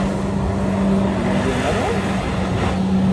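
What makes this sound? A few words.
motorboat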